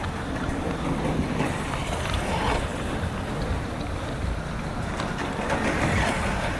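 HO scale model diesel locomotive and passenger cars running on track: a steady low rumble with faint clicks and crackles.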